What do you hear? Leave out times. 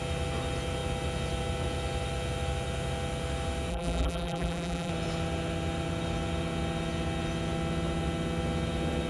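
Steady electric hum of a BYD electric garbage truck, several fixed tones held at an even level.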